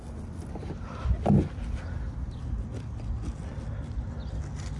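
Light handling of plastic wrap with faint scattered crinkles, and one dull thump about one and a half seconds in.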